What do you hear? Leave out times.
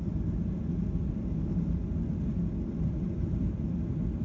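Boeing 737 jet engines at takeoff power, heard from inside the cabin as a loud, steady low rumble through the takeoff roll, liftoff and initial climb.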